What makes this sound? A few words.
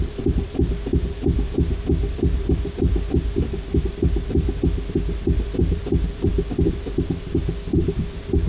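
lens aperture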